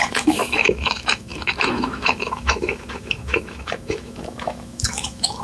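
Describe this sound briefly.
Close-miked chewing of a mouthful of black bean noodles.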